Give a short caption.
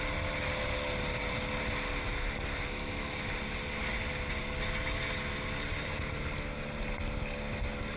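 Outboard motor of an inflatable boat running steadily, with wind and water noise.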